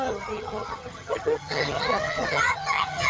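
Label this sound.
children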